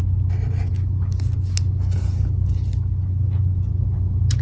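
Sharpie permanent marker scratching across paper in short strokes as a mouth is drawn, during the first two and a half seconds, then a single sharp click near the end, over a steady low hum.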